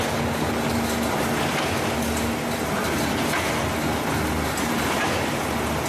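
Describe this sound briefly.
Hexagonal wire-mesh weaving machine running.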